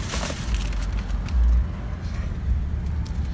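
Thin plastic shopping bag rustling and crinkling as a packaged item is pulled out of it, over a steady low rumble that swells briefly near the middle.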